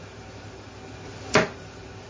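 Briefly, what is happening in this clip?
A cleaver slicing through a carrot on a plastic cutting board.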